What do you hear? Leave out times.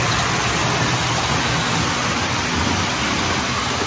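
Model trains running on a layout.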